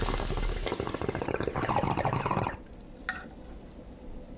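Water in a glass bong bubbling rapidly as smoke is drawn through it, stopping abruptly about two and a half seconds in. A short faint noise follows a moment later.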